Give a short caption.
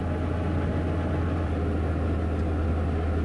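Steady low drone of an IVECO truck's diesel engine heard from inside the cab while cruising, with road noise and a few short swishes of passing vehicles.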